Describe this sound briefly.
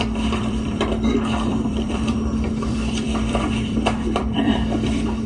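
Room tone of a meeting hall heard through a screen's speaker: a steady hum with a few faint clicks and shuffles scattered through it.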